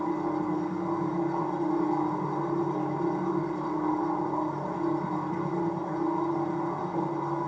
Vance Trail Park, Valley Park, Missouri, USA - Vance Manhole Cover
Recording from two contact mics and a geophone attached to the cover of a manhole in the woods off a spur of the Vance Trail that lead to Pettys Spring.
7 November 2021, ~15:00